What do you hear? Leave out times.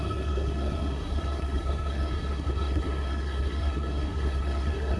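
Cabin noise of an Airbus AS350B3e helicopter: a steady low rotor drone under a steady whine from its Arriel 2D turboshaft engine.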